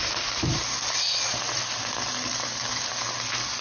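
Freshly air-fried, BBQ-sauced chicken wings sizzling in the air fryer basket: a steady fine hiss with many tiny crackles and pops.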